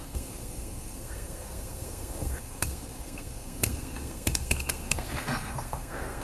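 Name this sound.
clamp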